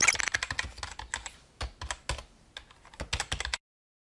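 Computer keyboard typing: a quick, uneven run of key clicks, densest at first, with short pauses, stopping shortly before the end.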